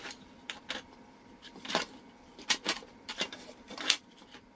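Handling noise on a repair bench: a dozen or so short clicks, taps and rustles at uneven spacing as the steam iron's plastic housing is shifted and multimeter test probes are set against its wiring.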